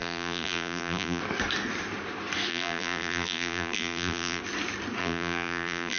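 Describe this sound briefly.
Knife slicing a cooked porterhouse steak on a wooden cutting board: scattered knocks and scrapes of the blade against the board.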